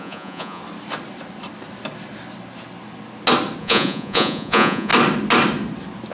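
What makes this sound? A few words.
hammer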